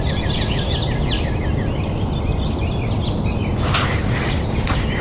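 Small birds chirping rapidly and repeatedly over a steady rushing background noise. The chirping stops about three seconds in, leaving the background noise with a few brief rustles.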